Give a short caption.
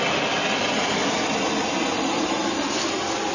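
A homemade propane forge burner built from brass pipe fittings, burning with a steady rushing noise. The burner is running well with a clean blue flame.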